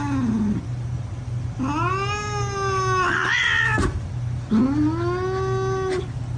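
A cat meowing: a short falling meow at the start, then two long, drawn-out meows, each rising at first and then held. Between the two long meows there is a single sharp click, over a low steady hum.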